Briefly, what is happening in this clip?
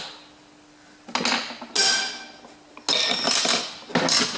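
Metal tools clinking and clattering in a series of sharp knocks, some in quick clusters, with a faint ring lingering between them.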